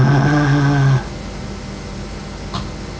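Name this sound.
human voice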